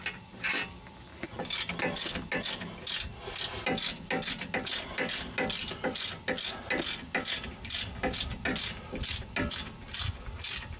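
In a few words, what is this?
ratchet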